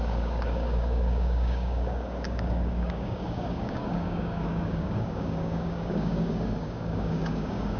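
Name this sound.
engine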